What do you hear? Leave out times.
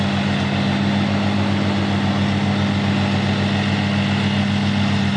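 Greenmech Safe-Trak tracked woodchipper's engine running steadily at an even pitch while it drives the machine on its tracks.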